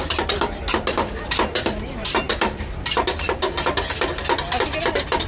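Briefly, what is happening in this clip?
Two steel spatulas chopping and scraping ice cream on the steel cold plate of a rolled ice cream machine.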